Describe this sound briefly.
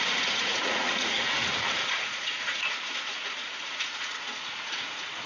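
A wrecking ball striking a partly demolished building.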